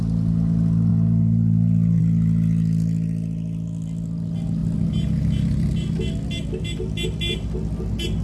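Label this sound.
dune buggy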